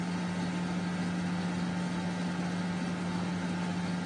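Steady low hum with a faint hiss over it, unchanging, as from a running motor or fan.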